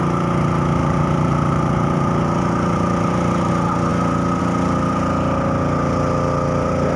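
Robin EY20 5 hp single-cylinder petrol engine running steadily at a constant speed, driving the belt-driven pump of a power sprayer.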